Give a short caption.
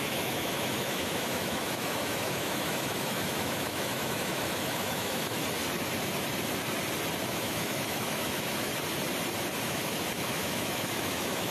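Rain-swollen brown floodwater pouring over a low concrete weir and churning through rapids: a loud, steady rush of water.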